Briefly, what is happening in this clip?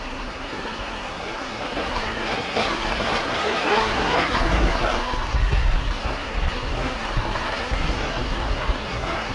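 Sea waves washing and splashing against concrete tetrapods.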